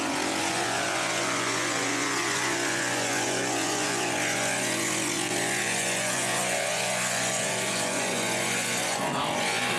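ATV engine running hard at steady revs under heavy load as it churns through deep mud, over a hiss of splashing mud and water. The steady engine note ends about eight and a half seconds in.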